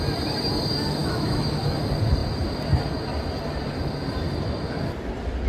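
Bombardier Flexity tram running alongside the platform with a low rumble and a steady high whine that cuts off about four and a half seconds in, with two short thumps in the middle.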